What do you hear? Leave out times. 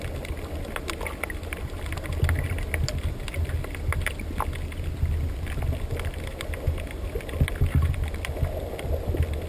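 Muffled underwater sound through a waterproof camera housing: a steady low rumble of moving water with scattered sharp clicks and crackles.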